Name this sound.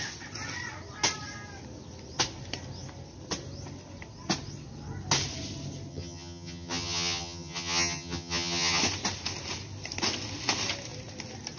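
leaf litter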